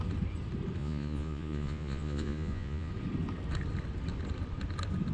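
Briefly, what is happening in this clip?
Steady low noise of a bicycle ride on an asphalt path, with wind buffeting the microphone and tyre noise, and scattered light clicks and rattles from the bike.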